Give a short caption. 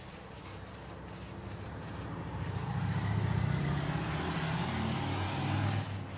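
A motor vehicle passing by.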